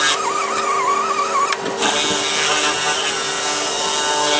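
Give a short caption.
Electric drill with a paint-mixing paddle running in a thick batch of paint, a buzzing motor whine that wavers in pitch.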